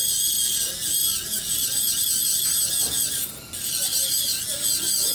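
Dental laboratory handpiece spinning an acrylic bur against the edge of an acrylic special tray, trimming it down: a loud, steady high-pitched whine that drops out briefly about three and a half seconds in.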